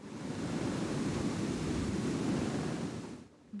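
Reservoir outflow water rushing and churning over a weir, a loud, steady noise of falling water that cuts off suddenly about three and a half seconds in. A voice begins just after.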